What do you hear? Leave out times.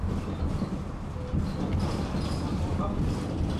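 Tram running along its track, heard on board: a steady low rumble of wheels on rail with scattered light clicks.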